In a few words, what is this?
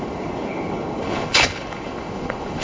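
insect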